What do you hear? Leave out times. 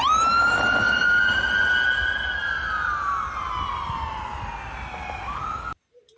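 Police car siren wailing.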